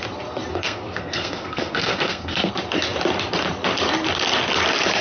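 Plastic packaging crinkling and clicking in irregular bursts as it is opened and handled, busier and louder over the last few seconds.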